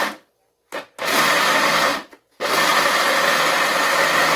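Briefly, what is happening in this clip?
Countertop blender grinding soaked canjica (hominy) corn kernels, switched on and off in pulses.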